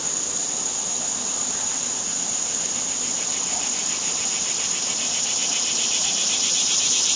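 Insect chorus: a steady high-pitched drone, joined about two and a half seconds in by a rapidly pulsing trill that grows louder toward the end.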